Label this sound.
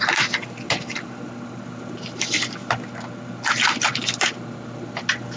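screws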